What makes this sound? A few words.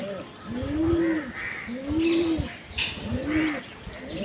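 dove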